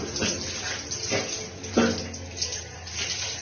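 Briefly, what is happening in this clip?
Water spraying from a handheld shower head and splashing over a person and the tiles, a steady hiss with uneven splashes.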